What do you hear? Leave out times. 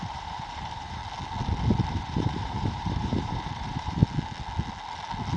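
Wind buffeting the microphone in uneven gusts.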